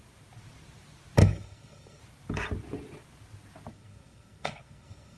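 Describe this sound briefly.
Small kitchen handling knocks and clicks.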